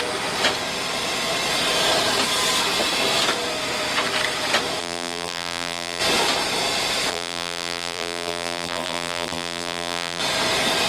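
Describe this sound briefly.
Hakki Pilke 37 Easy firewood processor at work: a steady mechanical din as its saw cuts logs and the splitter drives them through the wedge, with many sharp knocks and clatter of split wood falling.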